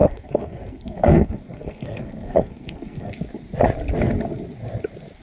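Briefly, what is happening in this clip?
Underwater sound from a freediver's action camera during a dive: a muffled rush of water with irregular knocks and clicks from the diver's movement and gear.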